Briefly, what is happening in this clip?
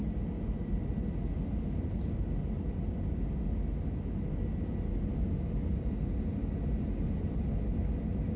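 Airbus A321 jet engines and airflow heard inside the passenger cabin from a window seat over the wing during the descent to land: a steady low rumble with a thin, steady whine running through it.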